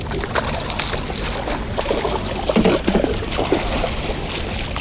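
Water splashing and trickling beside a kayak, with a few short knocks in the middle of the stretch.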